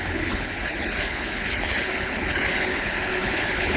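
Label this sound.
ambience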